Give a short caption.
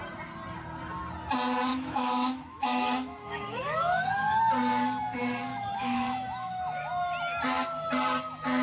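Fire truck sirens passing close by.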